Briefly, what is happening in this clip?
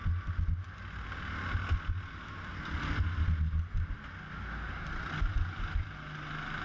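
A go-kart lapping an indoor track, heard from on board. Its drive note rises and falls in pitch through the straights and corners, over a heavy, uneven low rumble.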